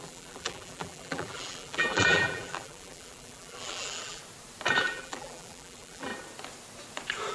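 Loaded iron barbell clanking as it is gripped and lifted off a wooden stage: scattered light knocks, a louder ringing clank about two seconds in and another about five seconds in as the bar comes up.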